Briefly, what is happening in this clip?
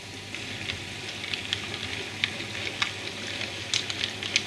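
Model railway train, a steam locomotive hauling a coach, rolling along the track toward the microphone.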